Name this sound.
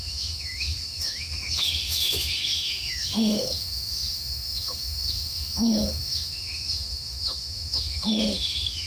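coucal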